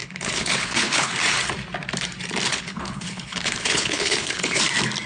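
Shiny metallic gift-wrapping paper crinkling and crackling irregularly as a present is torn open by hand.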